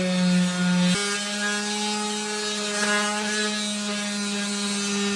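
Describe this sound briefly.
Handheld electric power tool motor running steadily at a high, even pitch.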